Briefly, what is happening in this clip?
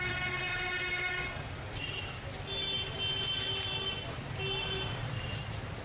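Busy street traffic: a steady low engine rumble with vehicle horns honking.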